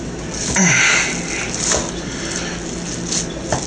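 Raw ground beef being scooped by hand and pressed into a metal loaf pan, with soft squishing and a few small knocks. About a second in comes a short breathy vocal sound, falling in pitch, from the cook.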